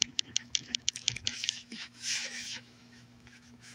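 Fingers tapping quickly on a smartphone touchscreen close to its microphone: a rapid run of light clicks over about two seconds, then a brief soft rustle, over a faint steady hum.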